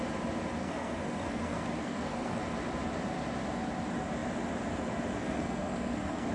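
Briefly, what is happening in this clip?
Scarab Magnum truck-mounted street sweeper at work: engine and suction fan running steadily with its spinning brushes and water jets, a loud, even rushing noise with a faint steady hum in it.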